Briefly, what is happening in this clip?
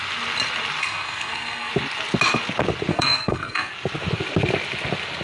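Potato sticks frying in a pan of oil, just added to the medium-hot oil: a steady sizzle.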